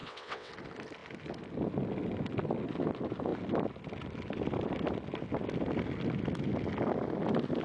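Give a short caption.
Mountain bike rattling over a rough gravel trail, tyres crunching on loose stones amid a constant clatter of small knocks.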